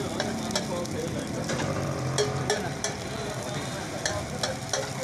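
Sliced onions sizzling in hot oil on a flat tawa griddle while a metal spatula stirs them, scraping the pan and knocking against it with sharp clicks at uneven intervals.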